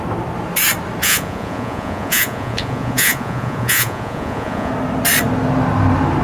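Aerosol can of spray-on truck bed liner hissing in about six short, unevenly spaced bursts, each a fraction of a second long, with a low steady hum underneath.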